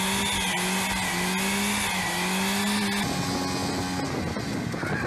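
BMW E36 engine held at high, steady revs with the rear tyres spinning in a smoky burnout. About three seconds in, the engine note drops lower and the tyres squeal briefly.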